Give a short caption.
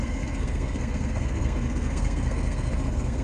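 Distant DF7G-C diesel-electric locomotive running steadily at low power with a low, even engine rumble; a few faint short clicks come through early on.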